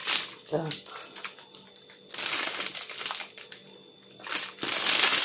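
Crinkling of shiny plastic sweet bags being handled and turned over, in uneven bursts with a quieter lull in the middle and louder rustling near the end as a large bag is picked up.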